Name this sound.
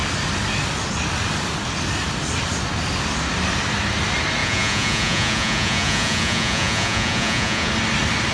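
traffic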